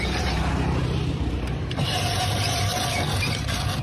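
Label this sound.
ice shaver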